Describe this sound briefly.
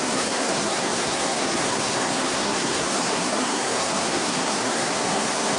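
Steady rush of water pouring over river cascades and a waterfall.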